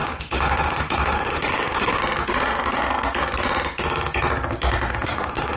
Sound effects > Other
Twang noise made with ruler on desk with added reverb.